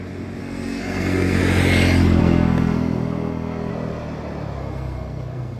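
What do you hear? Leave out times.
A motor vehicle passing on the road.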